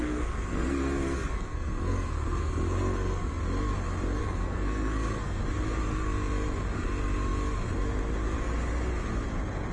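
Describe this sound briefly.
Enduro dirt bike engine running under load, its revs rising and falling over and over as the rider works the throttle and gears on a rough dirt track, over a constant heavy low rumble.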